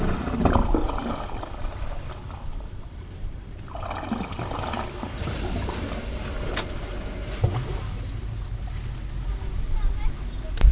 Wave Organ sounds recorded with a Zoom